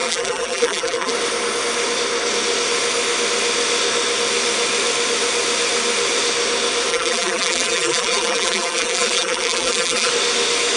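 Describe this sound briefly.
Hot air rework station blowing a steady stream of air onto a flash drive's controller chip to loosen its solder, over a constant fan hum.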